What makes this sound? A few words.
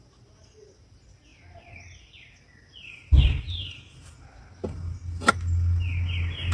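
bird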